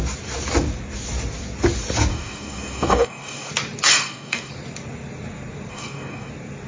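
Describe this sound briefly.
A letterpress ink roller being wiped clean with a rag as it rests in a wooden crate.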